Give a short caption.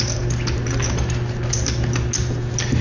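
Poker chips clicking faintly and irregularly as they are handled at the table, over a steady low hum.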